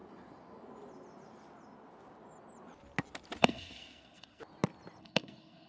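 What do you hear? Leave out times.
Footballs being kicked and caught.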